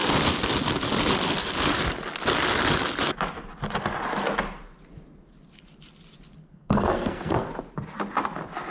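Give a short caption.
Plastic wrapping crinkling and cardboard packaging rustling as engine gaskets are unpacked by hand, with a few knocks. It comes in three spells.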